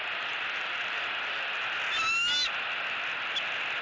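A bird's single short call, a little over half a second long and rising slightly in pitch, about two seconds in, over a steady background hiss.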